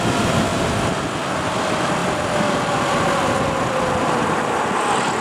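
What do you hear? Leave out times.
Motorcycle engine running at riding speed, with heavy wind noise on a bike-mounted microphone.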